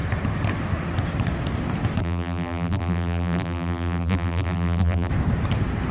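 Basketballs bouncing on a hard court: scattered, irregular thuds over a steady background noise.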